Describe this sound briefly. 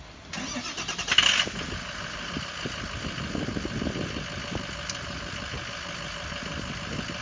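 The 2003 Ford F550 bucket truck's engine is started.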